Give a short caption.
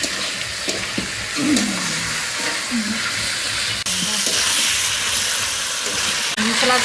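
Chicken pieces and potato wedges sizzling and frying in masala in a metal kadai, with a spatula stirring through them.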